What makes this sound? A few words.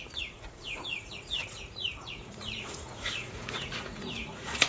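bird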